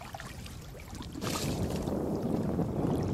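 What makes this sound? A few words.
water sloshing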